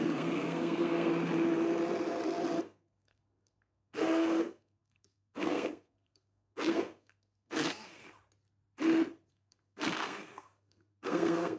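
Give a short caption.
Hand-held immersion blender puréeing cooked apples in a pot into applesauce.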